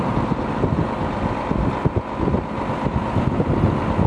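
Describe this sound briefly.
Volvo truck's engine running steadily to drive its hydraulic loader crane, with a thin steady whine over it, as the crane swings a steel lifting beam on chains.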